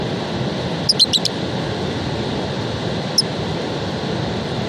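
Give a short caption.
Caged lovebirds chattering.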